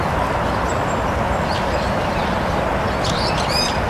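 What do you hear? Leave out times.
Eurasian siskins calling: short, thin, high-pitched chirps and twitters, scattered irregularly throughout, over steady background noise.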